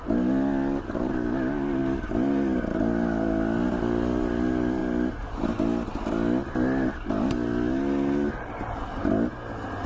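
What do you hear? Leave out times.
Off-road dirt bike engine ridden over rough trail, the revs rising and falling as the throttle is opened and chopped again and again.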